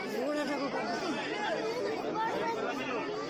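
Several people talking at once: overlapping crowd chatter, with no single voice standing out.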